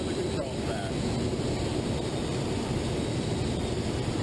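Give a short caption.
Loud, steady rush of airflow around a glider's canopy in flight, with a low steady drone underneath.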